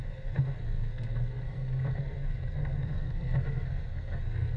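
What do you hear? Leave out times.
Car cabin sound on a snowy road.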